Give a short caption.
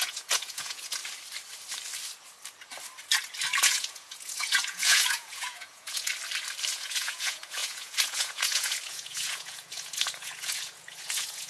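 Hands rubbing and scraping damp sand smooth over a bamboo roof: a run of short rustling scrapes.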